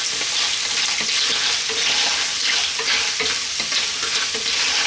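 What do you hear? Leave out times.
Fresh clams in their shells frying in hot oil with sliced onion in a nonstick wok, stirred with a wooden spatula: a steady sizzle with many small clicks of shell against shell and pan.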